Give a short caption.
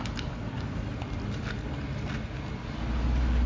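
A dog eating dry kibble fast from a plastic tray, with sharp clicks of crunching kibble and the tray.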